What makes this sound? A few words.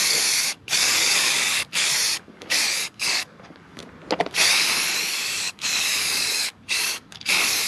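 spray paint can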